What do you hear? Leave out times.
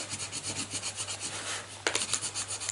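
Coloured pencil shading on paper: faint, rapid back-and-forth scratching strokes.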